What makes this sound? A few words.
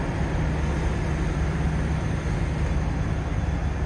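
truck engine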